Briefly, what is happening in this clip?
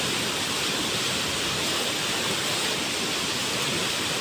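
Muddy floodwater rushing through a wide riverbed in churning standing waves: a steady, loud rush of water.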